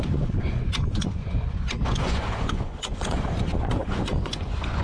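A hand staple gun (tacker) snapping again and again as it drives staples through a roofing membrane into the timber: about a dozen sharp clacks at uneven intervals, starting about a second in.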